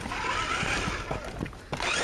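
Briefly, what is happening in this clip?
Radio-controlled Hummer H2 model truck's electric motor and gearbox whining, the pitch rising and falling over and over as the truck speeds up and slows. A few sharp knocks come through as it bounces over the ground.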